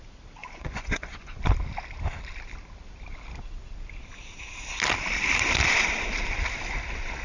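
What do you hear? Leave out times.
Shallow stream water lapping and sloshing around a camera sitting at water level, with mountain bikes splashing through the ford.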